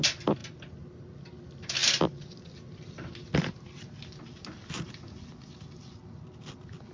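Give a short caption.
Aluminium foil crinkling and tapping as gloved hands set raw meatballs down on a foil-lined baking tray: scattered sharp crackles and taps at uneven intervals, with quieter rustling between.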